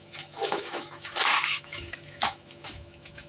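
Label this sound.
angle grinder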